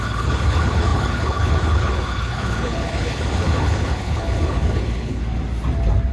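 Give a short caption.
Hankyu Kobe Line electric train running, with a steady low rumble from the wheels and running gear.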